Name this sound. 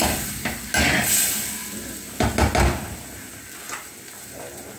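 cooking utensils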